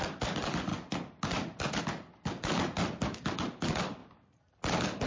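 Rapid volley of blank gunshots from several revolvers in a staged Western gunfight, many shots overlapping for about four seconds, then a brief pause and a few more single shots near the end.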